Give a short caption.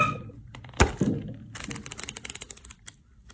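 Handling noise from a spiral-bound sketchbook on a wooden table.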